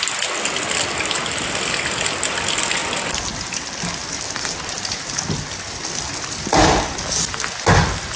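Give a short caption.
Steady rain falling.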